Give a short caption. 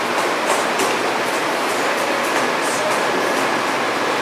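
Steady room noise, an even hiss, with faint scattered ticks and rustles.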